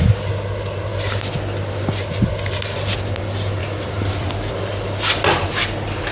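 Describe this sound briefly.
Scattered soft taps, thumps and rustles of hands and bodies shifting on a foam yoga mat during a stretching massage.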